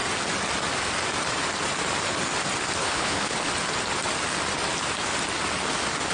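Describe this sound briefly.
Steady rain: an even hiss of falling rain with a dense patter of drops.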